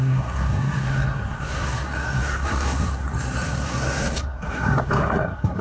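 Window screen glued to a board being cut and trimmed with a small hand tool: a quick run of sharp snipping clicks over the last two seconds. Before it a low steady hum fades out about two and a half seconds in.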